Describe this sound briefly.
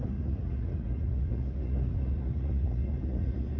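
Double-stack intermodal freight train's loaded well cars rolling past: a steady, unbroken rumble of steel wheels on rail.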